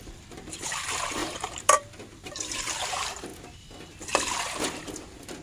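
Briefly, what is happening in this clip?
Water poured back and forth between a dark nonstick saucepan and a stainless steel saucepan.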